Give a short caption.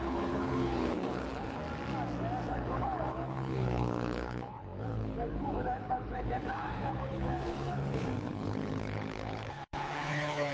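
Classic 500 cc racing motorcycles passing at speed one after another, the engine note swooping in pitch as each goes by, several times over.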